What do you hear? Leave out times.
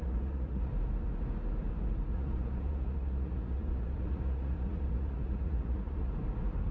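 Steady road noise of a car cruising at highway speed: tyre and engine rumble, heaviest in the deep bass, with a faint steady hum over it.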